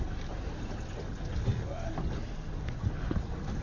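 Yamaha 115 outboard motor running slowly in gear, with wind buffeting the microphone and scattered small clicks and knocks.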